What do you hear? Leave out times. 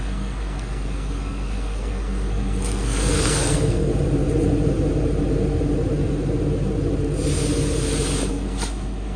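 2004 Ford Thunderbird's 3.9-litre V8 engine running steadily, its tailpipe fed into a shop exhaust-extraction hose.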